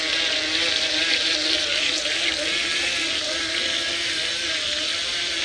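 The small electric motor of a remote-control speedboat running steadily: a buzzing whine that wavers slightly in pitch, over a hiss of water from its wake.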